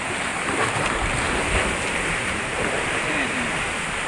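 Steady wash of wind and sea water, with wind rumbling on the microphone.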